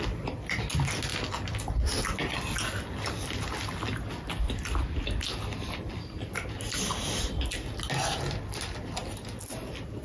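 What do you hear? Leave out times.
Several people chewing and crunching spicy chatpate, a crunchy crushed-noodle snack, in short scattered bites and mouth clicks.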